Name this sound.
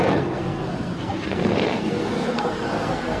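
dragster engine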